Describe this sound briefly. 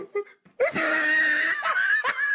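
Laughter.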